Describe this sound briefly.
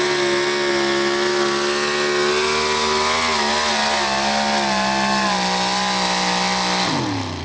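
Pro Stock 4x4 pulling truck's engine held at high revs under full throttle while pulling the sled.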